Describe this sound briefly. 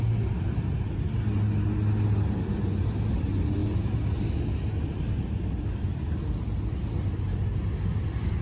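Covered grain hopper cars of a freight train rolling past: a steady, continuous rumble of steel wheels on the rails.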